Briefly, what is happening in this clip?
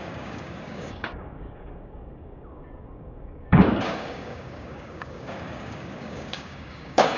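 Skateboard jumping an eight-stair set: a few sharp clacks of the board on hard ground.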